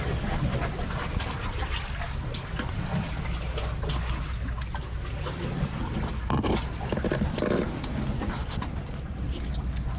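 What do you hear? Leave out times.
A young kitten mewing.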